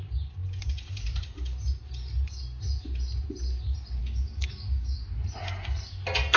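Birds chirping: a run of short, high, repeated chirps, about two a second, over a steady low hum, with a louder short burst near the end. The birds are ones the speaker takes for starlings or blackbirds getting into a shop exhaust pipe.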